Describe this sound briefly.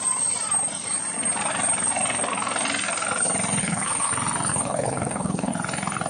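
Military utility helicopter running on its pad, rotor chopping under a steady high turbine whine that climbs slightly in pitch.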